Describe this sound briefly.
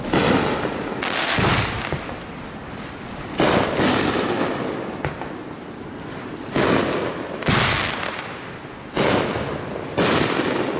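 Aerial fireworks going off in a rapid series.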